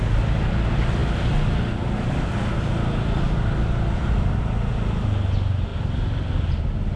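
Steady engine drone and road noise from riding a motorbike through town traffic, with wind on the microphone.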